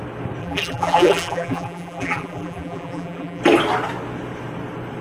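Peacock bass striking shrimp at the aquarium's water surface: two sharp splashes, about a second in and again near four seconds, with a smaller one between, over a low steady hum.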